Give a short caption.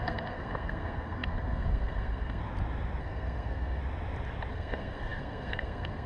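Steady wind and movement rumble on a GoPro strapped to a dog's chest.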